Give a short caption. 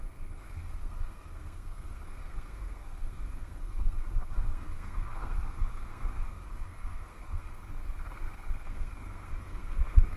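Motorcycle riding along a rough dirt track, heard mostly as low wind rumble on the microphone that swells in irregular gusts, with the bike's running drone fainter underneath.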